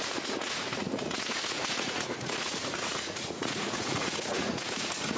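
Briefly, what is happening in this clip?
Ground fountain firework spraying sparks, giving off a dense, continuous crackling hiss that stays even throughout.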